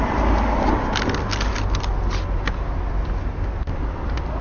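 Town street ambience: a steady low rumble of road traffic, with scattered light clicks.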